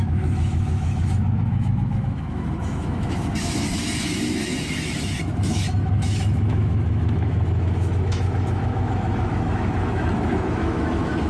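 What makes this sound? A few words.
diesel locomotive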